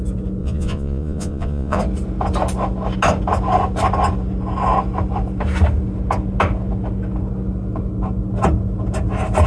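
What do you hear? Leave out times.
Hands handling clear plastic air-assist tubing and pushing it onto the fitting of a laser engraver's module: scattered small clicks and plastic rubbing, with two longer spells of rustling. A steady low hum runs underneath.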